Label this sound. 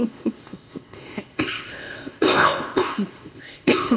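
cough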